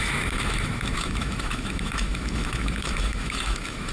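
Wind rushing over a rider-worn camera's microphone as a horse canters across turf, with a low steady rumble. Irregular clicks and thuds come about two or three a second from the horse's hoofbeats and tack.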